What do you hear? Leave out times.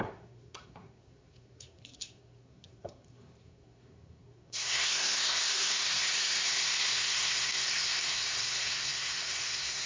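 Marinated pork chops laid one at a time into a preheated, oil-sprayed stainless electric skillet, each starting a loud sizzle.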